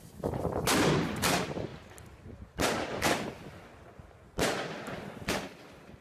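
A 238-shot Royal Fireworks cake firing: its tubes launch shot after shot, a sharp bang each time, mostly in pairs about half a second apart and coming every second or two, about eight in all.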